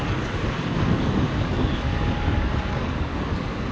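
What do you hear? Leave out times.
Kymco Like 125 scooter riding through city traffic.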